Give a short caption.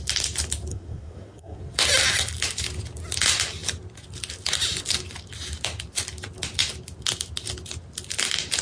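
Hands squeezing, stretching and pressing slime, making irregular sticky crackles and pops.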